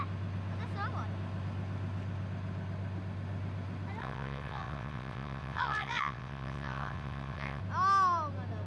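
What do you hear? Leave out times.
Speedboat engine running at a steady low drone while the boat cruises slowly. Over it come short, loud calls of people's voices, rising and falling in pitch, several times.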